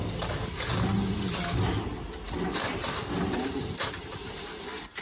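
Workshop tool work: irregular sharp clicks and knocks, over a low, uneven background.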